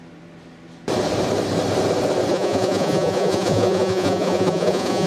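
A drill press runs, its bit boring a row of eyelet holes through a kydex sheet. The steady motor-and-cutting noise starts abruptly about half a second in, dips briefly, and cuts off about a second before the end.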